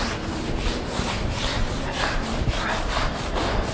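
Board duster rubbing back and forth over a chalkboard, erasing chalk writing in quick repeated strokes.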